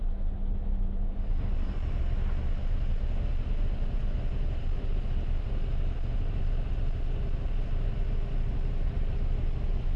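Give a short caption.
Ashok Leyland diesel bus engine running under way with road and rattle noise, heard loud and steady from inside the cabin.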